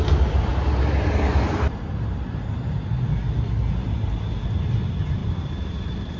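City street traffic with trams: a loud low rumble of a car and tram passing, cut off suddenly about one and a half seconds in. Then quieter street noise as another tram approaches, with a faint steady high tone.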